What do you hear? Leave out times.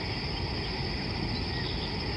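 Outdoor ambience dominated by a steady, high-pitched insect chorus.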